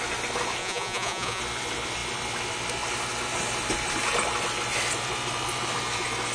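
Running aquarium water trickling and splashing steadily, over a steady low hum.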